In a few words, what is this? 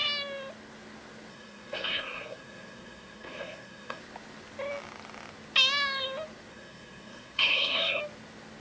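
cat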